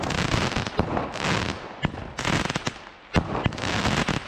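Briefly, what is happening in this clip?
Consumer fireworks, the Lidl 'Discovery', firing a long run of shots.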